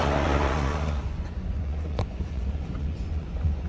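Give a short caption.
Low, steady engine rumble of vehicles driving slowly along a rough dirt trail.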